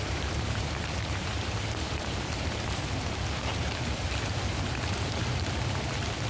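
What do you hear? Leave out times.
Rain falling on foliage and leaf litter: a steady hiss sprinkled with many small drop ticks.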